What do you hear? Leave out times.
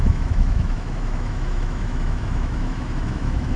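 2022 BMW M240i xDrive being driven, its B58 inline-six and the road giving a steady low rumble with a faint hum, slowly growing louder.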